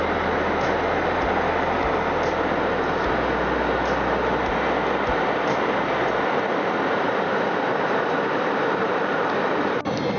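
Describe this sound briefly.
Steady jet airliner cabin noise at a window seat beside the engine: an even rushing roar of jet engines and airflow at altitude.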